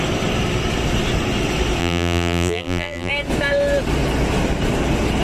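A truck's diesel engine running steadily under load as it climbs slowly uphill, with road and wind noise, heard from inside the cab. A man's voice comes in briefly about halfway through.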